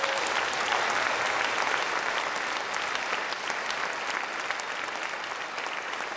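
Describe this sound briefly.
A large audience applauding in a hall.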